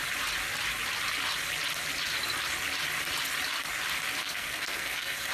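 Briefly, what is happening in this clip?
Popcorn kernels sizzling in hot fat in a wok on high heat, stirred constantly with a heat-resistant spatula: the kernels are heating up just before they start to pop. A steady sizzle.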